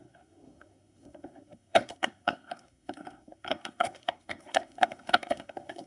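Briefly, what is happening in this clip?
Small plastic toy figures being picked up, moved and set down on a hard surface by hand: scattered light clicks and taps.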